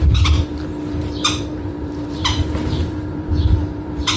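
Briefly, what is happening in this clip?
Green-cheeked conures fluttering and shifting while being hand-fed from a syringe.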